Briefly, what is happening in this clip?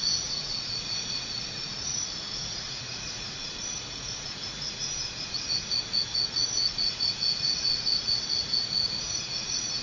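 Jungle insects chirping: several high-pitched, evenly pulsed calls.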